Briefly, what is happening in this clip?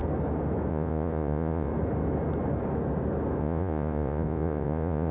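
Airliner cabin noise in flight: the steady, even noise of the engines and airflow, strongest in the low range, with a faint steady hum underneath.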